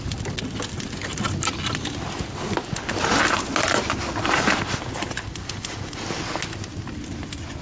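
Small wood fire crackling, with scattered pops throughout. About four seconds in there is a louder rustle with two sharp snaps.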